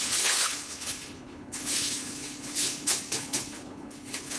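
Sheet of Reynolds Wrap aluminium foil pulled from its box and crinkled, followed by a run of short sharp crackles and ticks as the foil is handled and spread out.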